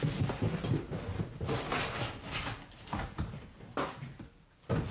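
Cardboard packaging scraping and rustling as a cardboard insert is pulled up out of a box, in irregular bursts with a few light knocks.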